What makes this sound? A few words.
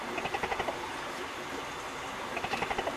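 animal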